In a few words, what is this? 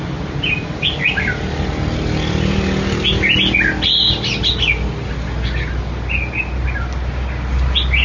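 bulbul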